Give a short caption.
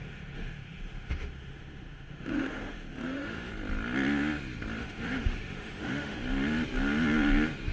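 KTM motocross bike's engine being ridden hard on a dirt track, revving up and falling back again and again as the rider accelerates and shifts, with wind rushing over a helmet-mounted microphone and occasional knocks and clatter from the bike over bumps.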